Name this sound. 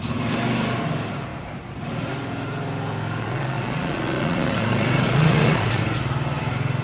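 vehicle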